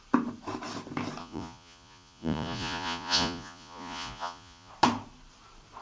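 Kitchen clatter of utensils in a kadhai while spices are mixed into frying onion and garlic: several sharp knocks, with a second of scraping in the middle and a brief high squeak near the end.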